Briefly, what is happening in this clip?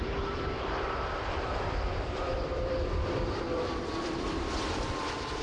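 Airbus A330-300 jet airliner with Rolls-Royce Trent 700 turbofans passing low overhead on landing approach: a steady jet roar that swells as the plane comes over and passes, with engine whine tones falling slowly in pitch as it goes by.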